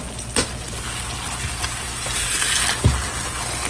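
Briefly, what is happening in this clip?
Cooking in a frying pan.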